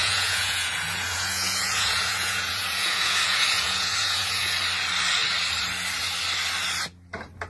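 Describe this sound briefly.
Household steam cleaner blowing steam through a cloth-wrapped nozzle as it is wiped over caravan canvas: a loud steady hiss over a low hum.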